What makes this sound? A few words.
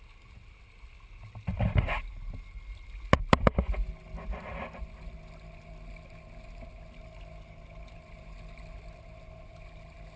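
water splashing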